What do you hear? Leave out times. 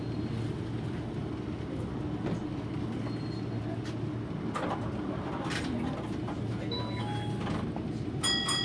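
Interior of a Toyohashi Railway 3500-series tram pulling into a stop, with a steady low running hum.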